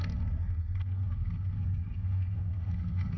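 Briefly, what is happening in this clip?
Honda Talon 1000 side-by-side's engine running steadily at a low drone while it drives a rough trail. Frequent short knocks and rattles sound throughout.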